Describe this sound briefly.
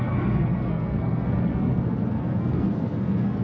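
Loud, steady din inside a large echoing hall: crowd chatter mixed with the rumble of a steel roller coaster train running on its track.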